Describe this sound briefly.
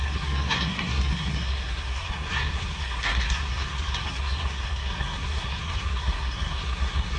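Heavy engine idling steadily.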